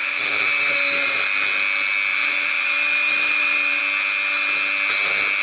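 Small handheld electric rotary tool with a 1 mm milling bit running with a steady high whine, milling a window opening into a 3D-printed PLA plastic part.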